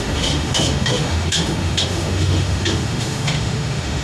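Metal spatula clanking and scraping against a wok as noodles are stir-fried, about two to three strokes a second, over a faint sizzle; the strokes stop about three and a half seconds in.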